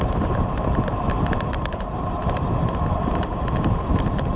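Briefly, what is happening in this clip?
Steady wind rush over the microphone and road-bike tyres rolling on asphalt at speed, with scattered small ticks and knocks.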